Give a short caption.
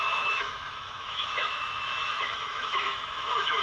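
Six-transistor pocket AM radio's small speaker playing hissy reception.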